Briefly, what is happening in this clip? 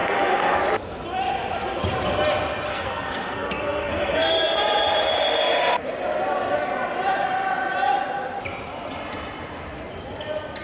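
Game sound from an indoor handball match: a ball bouncing on the court and players' and spectators' voices echoing in a sports hall.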